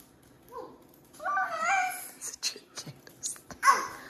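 A toddler's short babbling vocal sound about one and a half seconds in, followed by a few faint clicks and a short breathy burst near the end.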